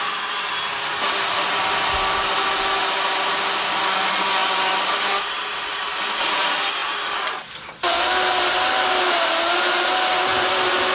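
Battery-powered electric chainsaw running as it cuts a pine limb, a steady motor whine. It stops briefly about seven and a half seconds in, then runs again with its pitch wavering as the chain bites into the wood.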